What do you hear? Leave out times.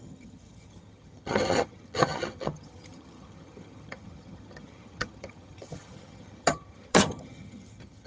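Centre punch snapping into small marked indents on a steel chuck backplate.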